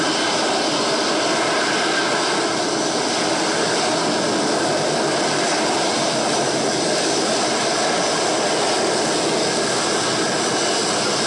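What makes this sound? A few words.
jet engine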